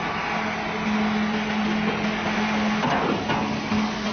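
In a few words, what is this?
sawmill machinery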